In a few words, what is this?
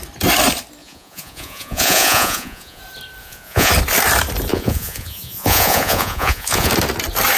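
shovel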